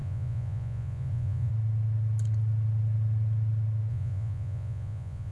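A steady low hum, dropping in level and turning fluttery near the end, with a single light click about halfway through.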